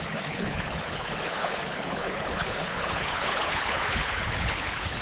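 Wind buffeting the microphone with a deep, uneven rumble over a steady rush of water along the hull of an X-Yachts X4.0 sailing yacht under way.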